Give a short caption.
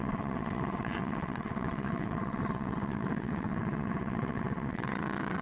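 Small engines of motorized trikes running steadily.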